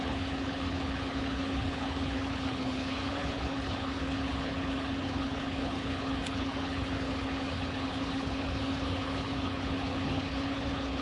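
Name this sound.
reversing alarm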